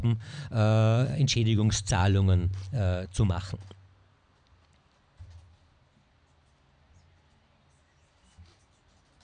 Innstraße, Innsbruck, Österreich - Speakers Corner: Historian Horst Schreiber in the Park
Innsbruck, Austria, 7 June 2018, ~19:00